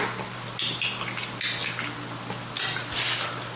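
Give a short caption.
Close-up eating of crunchy Korean fried chicken wings.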